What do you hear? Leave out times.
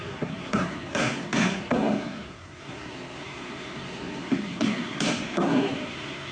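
Hand hammer driving nails into a thin wooden strip along the edge of a laminated cabinet panel. The blows come in quick runs of three to five, with short pauses between runs.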